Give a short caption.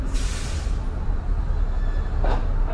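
Steady low road rumble of city traffic heard from a moving car, with a city bus alongside.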